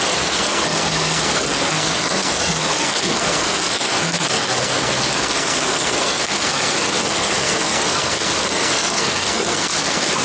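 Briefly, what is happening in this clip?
Steady rain falling: a dense, even hiss with many small drop ticks.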